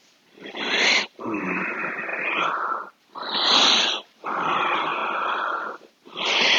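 Slow, audible human breathing during tàijíquán practice: about five long breaths in and out, each a second or more, with short pauses between.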